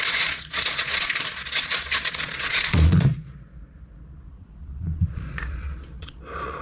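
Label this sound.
Rubik's cube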